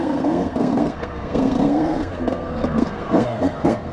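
Yamaha YZ125 two-stroke dirt bike engine revving as the bike is ridden, its pitch climbing and dropping again and again with throttle and gear changes.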